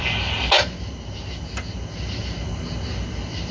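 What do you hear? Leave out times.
Police radio scanner channel between transmissions.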